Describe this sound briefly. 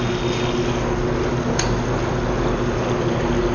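SC50MD2 commercial washer-extractor running on new drum and motor bearings: a steady motor hum and drum rumble, with occasional sharp clicks.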